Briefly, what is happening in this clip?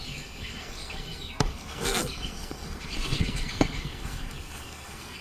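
A dense chorus of short, repeated chirping calls from wildlife around the pond, over a thin steady high drone.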